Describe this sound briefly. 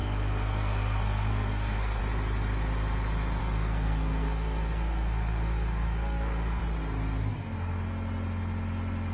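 Diesel engine running steadily while the pressure digger's hydraulics are worked.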